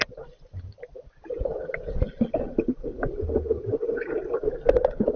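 Muffled underwater sound as swimmers dive: rumbling and bubbling, with a steady droning tone from about one and a half seconds in until near the end.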